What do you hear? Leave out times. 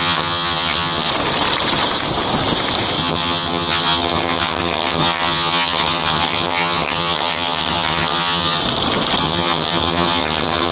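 Mountain bike rolling fast down a loose dirt-and-gravel track.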